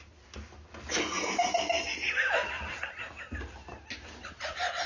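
A person laughing in short bursts, starting about a second in and coming back near the end.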